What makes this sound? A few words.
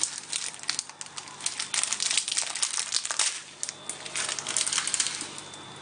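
plastic bag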